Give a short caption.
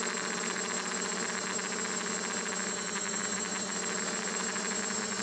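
Diatone 250 racing quadcopter's Emax 1806 brushless motors and HQ props whining steadily, recorded close up by its onboard camera.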